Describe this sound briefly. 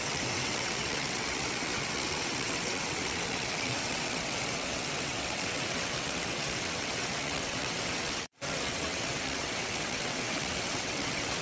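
Small cascade of white water rushing steadily down a rocky chute: a dense, even roar of falling and tumbling water.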